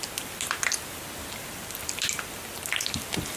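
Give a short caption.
Thick white hand lotion squelching between palms and fingers as the hands are rubbed, kneaded and squeezed into fists.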